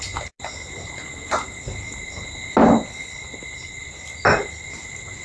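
Sounds of eating at a table: a few short sudden knocks or crunches, the loudest about two and a half seconds in and a smaller one about four and a half seconds in, over a steady high-pitched whine.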